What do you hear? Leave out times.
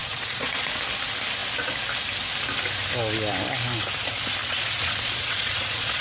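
Batter-coated frogs deep-frying in a pan of hot oil: a steady sizzle with scattered small pops and crackles.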